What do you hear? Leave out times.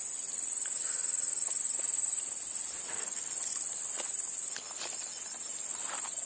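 A steady high-pitched drone of insects in the surrounding grass, with a few faint clicks and rustles from handling fishing line.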